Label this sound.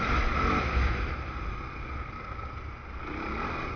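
ATV engine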